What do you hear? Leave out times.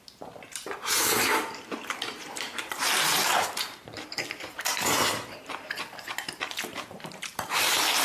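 Close-up eating sounds.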